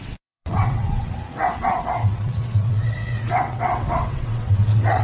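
Goat bleating in three short bouts about two seconds apart, over a steady low hum.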